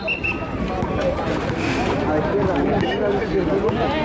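Overlapping voices of players and onlookers chattering around the court, with no single clear speaker, and a few sharp knocks at about one, three and four seconds in.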